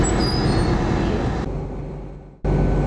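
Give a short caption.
Trains running at a station, in several short clips.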